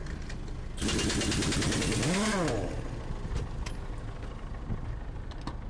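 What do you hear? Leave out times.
Pneumatic impact wrench hammering loose the wheel nuts of a truck wheel.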